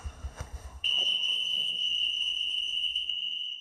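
A single steady, high-pitched tone from the anime episode's soundtrack, starting about a second in, holding and then slowly fading.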